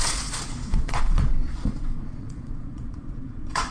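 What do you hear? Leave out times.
Plastic shrink-wrap being torn and peeled off a sealed box of hockey cards, crinkling and crackling in irregular rips and rustles.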